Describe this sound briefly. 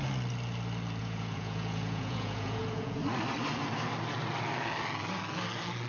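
Audi R8 LMS GT3's V10 engine running in the pit box, its revs rising and falling.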